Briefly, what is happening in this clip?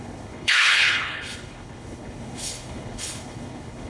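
Objects sounded by hand in a free improvisation.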